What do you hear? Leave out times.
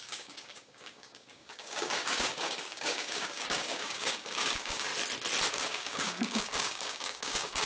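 A soft plastic baby-wipes packet being crinkled and crumpled by a baby's hands.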